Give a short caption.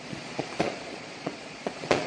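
Distant fireworks and firecrackers going off across a city: irregular sharp bangs and pops, sometimes several in quick succession, over a steady hiss.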